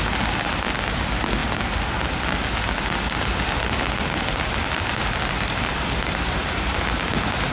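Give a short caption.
Rain falling close to the microphone.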